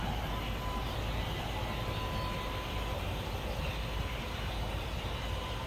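Steady city street noise: a deep traffic rumble with a faint high whine that comes and goes.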